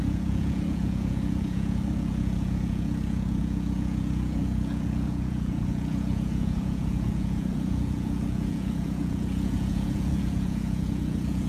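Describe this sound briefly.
Engine of a wooden river longboat running steadily at an even speed, with water rushing along the hull as the boat moves.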